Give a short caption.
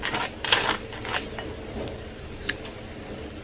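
Table knife spreading hazelnut cream on slices of toast: an irregular run of short scrapes and clicks of the blade on the bread and the plate.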